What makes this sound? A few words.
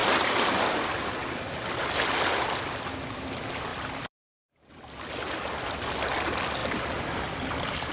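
waves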